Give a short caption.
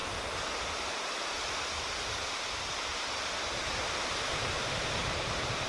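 Small sea waves breaking and washing onto a beach: a steady hiss of surf.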